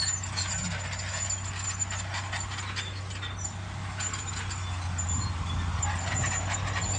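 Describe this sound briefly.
Heavy diesel earthmoving machinery at work: a bulldozer's engine runs with a steady low hum under a dense clatter and a thin high whine.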